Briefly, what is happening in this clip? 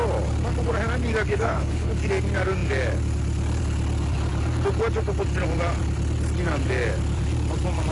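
Honda CB750K4's air-cooled inline-four engine idling steadily and loudly.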